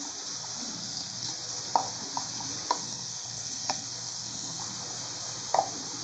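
Sausage and vegetable mixture sizzling steadily in an aluminium pot on a gas stove while tomato paste sachets are squeezed over it. About half a dozen short sharp clicks and taps are scattered through, the loudest about one and a half seconds in and near the end.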